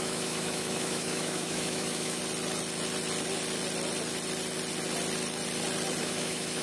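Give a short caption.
Industrial sewing machine running steadily during hand-guided free-motion embroidery, its needle stitching a satin-stitch design through fabric in a wooden hoop.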